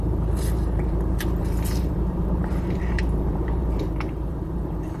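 Steady low rumble of an idling car heard inside its cabin, easing slightly near the end, with a few faint clicks while a juice pouch is sipped through a straw.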